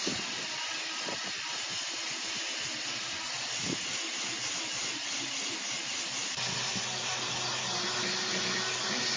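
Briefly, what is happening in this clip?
Handheld electric angle grinder with a sanding attachment abrading pine wood: a steady hiss of grit on wood over the motor's hum.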